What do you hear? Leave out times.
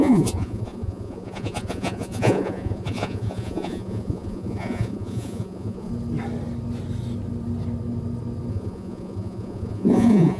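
Hand ratchet clicking and metal tools clinking as exhaust bolts are worked loose under a car, in bursts with pauses between, with a few short squeals that drop quickly in pitch.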